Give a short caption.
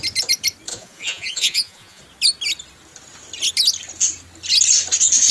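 Budgerigars chirping and chattering.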